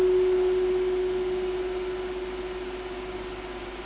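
A single note on a Stratocaster-style electric guitar, played through an amp, ringing out after being plucked and slowly fading as it sustains.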